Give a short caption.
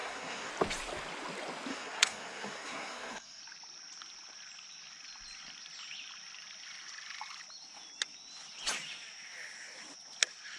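River water rushing over a shallow riffle around a kayak.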